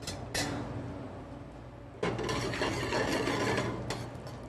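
A metal spoon stirring and scraping sliced almonds toasting in olive oil in a stainless-steel skillet. Two sharp clicks come first, then about two seconds of scrapes and clinks of spoon on pan.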